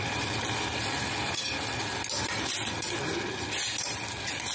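Noodle broth simmering steadily in a stainless steel pot while a utensil stirs through the noodles, with a few light clicks and scrapes against the pot.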